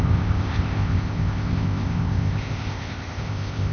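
Car driving through a shallow puddle of floodwater: a steady engine hum with the swish of water under the tyres.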